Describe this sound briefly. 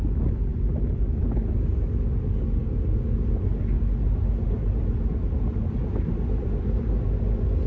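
Steady low drone of a ferry under way, heard from the open upper deck, with wind rumbling on the microphone.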